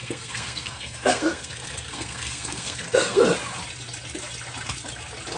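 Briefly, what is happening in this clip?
Steady running or trickling water, with a few short pitched sounds.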